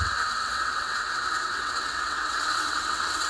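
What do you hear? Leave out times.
Steady high whine of the small electric motors on a slot car and HO train layout.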